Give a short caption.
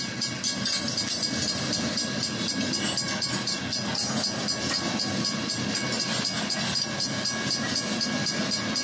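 Two WCH mechanical crossing-signal bells ringing rapidly and continuously while a freight train of covered hopper cars rolls over the crossing, its wheels rumbling and clacking on the rails.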